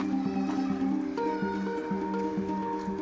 Park Güell, Barcelona
a hand drum in Park Güell